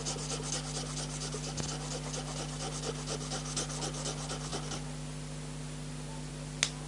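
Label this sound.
marker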